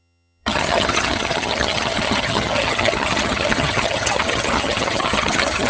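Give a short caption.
Waterfall rushing in a dense, steady roar of water.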